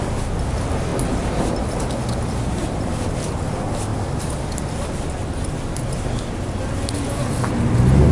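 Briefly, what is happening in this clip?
City street traffic: a steady low rumble of passing vehicles, with faint scattered clicks.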